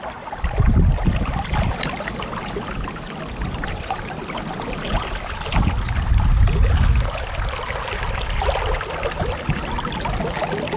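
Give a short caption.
Creek water running and trickling steadily.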